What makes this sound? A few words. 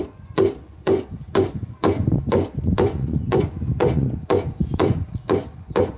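mallet and chisel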